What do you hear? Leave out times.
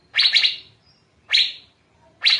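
Asian fairy-bluebird calling.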